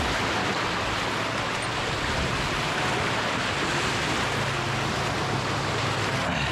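Steady rushing of saltwater surf and wind on the microphone at the shoreline, with a low hum underneath and a brief sound about six and a half seconds in.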